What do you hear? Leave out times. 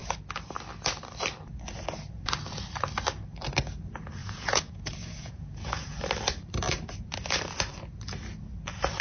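Hands unpacking and handling toys and their packaging: a busy run of sharp clicks and short rustles.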